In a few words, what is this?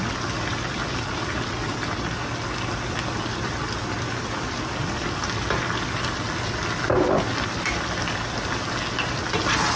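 frying pan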